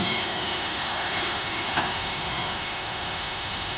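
Oster Classic 76 hair clipper with a number one blade running steadily as it tapers short hair around the ear. There is a single light click about halfway through.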